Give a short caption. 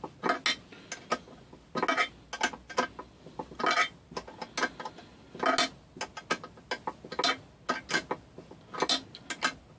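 Irregular metallic clicks and clinks of hand tools and small metal engine parts being handled and fitted while a 3 hp small engine is put back together.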